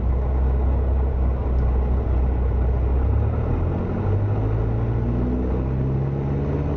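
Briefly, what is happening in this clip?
Piper PA-28's piston engine and propeller heard from inside the cockpit, running at low power.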